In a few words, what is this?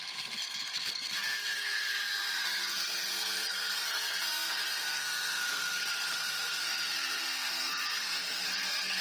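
angle grinder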